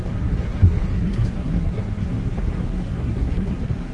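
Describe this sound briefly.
Steady low rumble inside an Airbus A320 cockpit as the airliner taxis after landing, with a few faint ticks.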